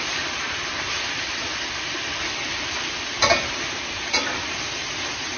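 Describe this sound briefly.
Ground beef sizzling steadily as it browns in a skillet, with the scrape of a spatula stirring it and a dozen or so sharp clicks where the spatula knocks against the pan. The meat is nearly cooked through.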